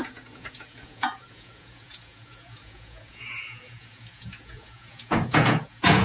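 Sliced onions frying in oil in an aluminium pot, a faint sizzle with scattered small crackles as a wooden spoon stirs them. Near the end come a few loud scrapes of the spoon against the pot.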